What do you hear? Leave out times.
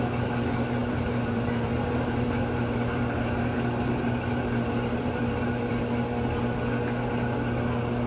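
Electrolux top-loading washing machine on its spin cycle, centrifuging wet sneakers. The motor and drum give a steady hum.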